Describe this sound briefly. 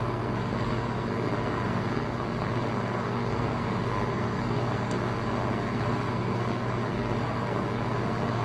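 Outdoor central air conditioner condensing unit running steadily: the compressor's hum under the rush of the condenser fan.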